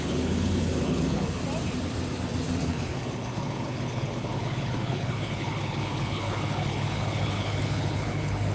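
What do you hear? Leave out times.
Several cars driving slowly past one after another with their engines running at low speed.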